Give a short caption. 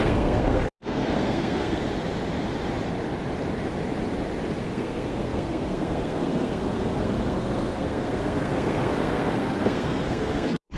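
Ocean surf breaking and washing in a steady rush, with wind buffeting the microphone.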